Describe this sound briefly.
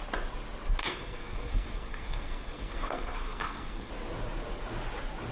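Hard plastic clicks and snaps from a toy transforming robot car as its parts are moved by hand.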